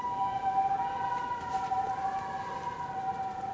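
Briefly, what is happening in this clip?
Emergency-vehicle sirens: a two-tone hi-lo siren alternates steadily throughout.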